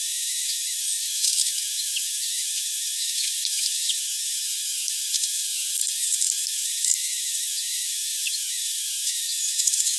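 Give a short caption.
Hawfinch cracking and husking sunflower seeds.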